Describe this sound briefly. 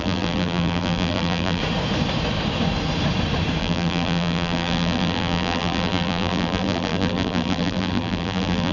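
Covered hopper cars of a CSX grain train rolling past, the wheels rumbling steadily on the rails.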